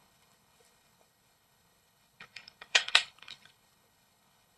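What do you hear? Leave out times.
AA batteries being handled and fitted.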